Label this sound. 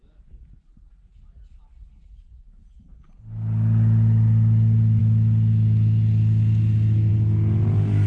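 vehicle engine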